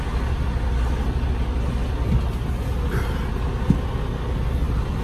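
Freightliner semi truck's diesel engine idling, a steady low rumble heard from inside the cab.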